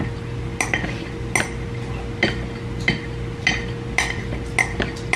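A dozen or so light, irregular clinks of a ceramic matcha bowl knocking against a metal matcha tin, each with a short ringing tail, over a faint steady hum.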